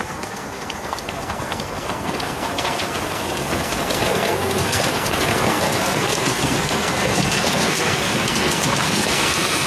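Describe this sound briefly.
Miniature steam locomotive hauling a passenger train: running and steam noise building as it comes closer.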